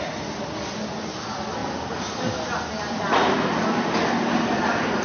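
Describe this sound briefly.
Chewing a flaky-pastry vegan sausage roll.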